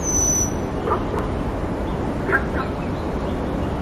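Blue whistling thrush giving one thin, high-pitched whistled call, lasting under a second, near the start, over a steady low background rumble.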